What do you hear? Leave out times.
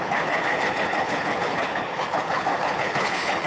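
Hydraulic demolition excavator breaking up a reinforced-concrete building: engine running under a dense clatter and crunch of concrete with many sharp knocks.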